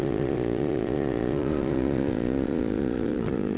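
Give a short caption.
Motorcycle engine running steadily as the bike is ridden, recorded from the rider's seat. Its pitch dips and climbs several times as the throttle is eased off and opened again.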